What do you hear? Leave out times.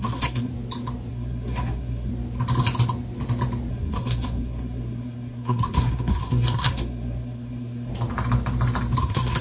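Typing on a computer keyboard, quick runs of key clicks broken by short pauses, over a steady low hum.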